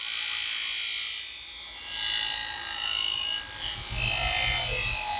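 Bench grinder's motor running with a steady whine while a knife blade is held against its spinning felt wheel, a hissing rub that strips off the burr left by sharpening. The sound stops suddenly just before the end.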